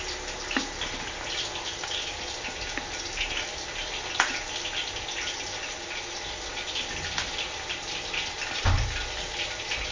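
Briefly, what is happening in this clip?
Hot cooking oil sizzling in a frying pan with a steady hiss and fine crackling.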